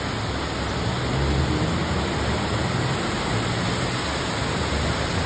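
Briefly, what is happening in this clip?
Steady hiss of heavy rain and rushing floodwater.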